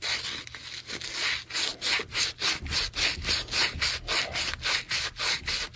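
Copper refrigerant line joint being scrubbed clean with an abrasive cloth strip in quick back-and-forth strokes, about four a second, to prepare it for soldering.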